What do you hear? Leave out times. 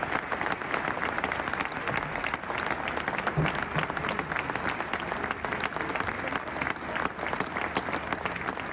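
Football stadium crowd applauding steadily, dense continuous clapping from the stands.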